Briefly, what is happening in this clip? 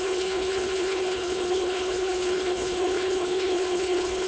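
Pneumatic air scribe buzzing at a steady, unchanging pitch as its needle tip chips rock matrix away from fossil fish teeth.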